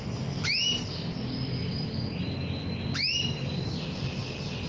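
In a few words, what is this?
canary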